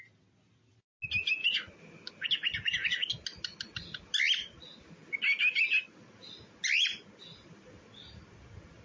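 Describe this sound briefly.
A cockatiel whistling and chirping: scattered whistled notes and short trills.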